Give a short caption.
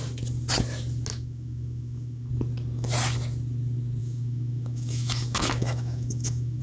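Pages of a paperback graphic novel rustling and being flipped, with scattered clicks and knocks from handling, over a steady low hum.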